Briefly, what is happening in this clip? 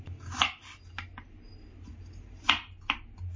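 Fresh ginger root being scraped and peeled by hand.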